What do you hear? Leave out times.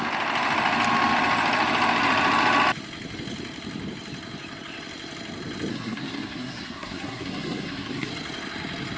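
Single-cylinder diesel engines of two-wheel walking tractors running steadily as they haul loaded rice trailers.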